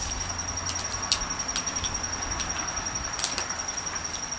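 Scattered light metallic clicks and taps of a hand tool and small hardware on a Denso starter's solenoid terminals as its copper bus bars are unbolted, over a steady high-pitched chirping of crickets.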